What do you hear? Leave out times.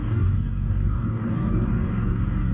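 Hatchback race car's engine heard from inside the cabin, running hard at high revs with its note slowly rising through the gears, over road and wind noise.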